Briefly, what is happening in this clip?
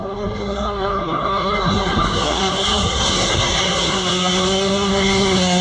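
Gas RC catamaran's small two-stroke engine running at high revs out on the water.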